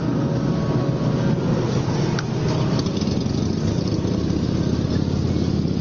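A 2012 Harley-Davidson Street Glide's 103-cubic-inch fuel-injected V-twin idling steadily through Vance & Hines slip-on mufflers.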